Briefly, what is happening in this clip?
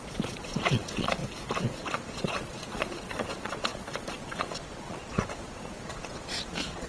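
A mother dog licking her newborn puppy: soft, wet licking and smacking in short, irregular clicks.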